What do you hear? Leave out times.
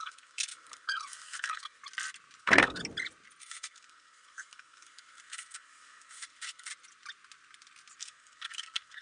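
Metal tools and small parts clinking and rattling in a car's engine bay as a part is being mounted.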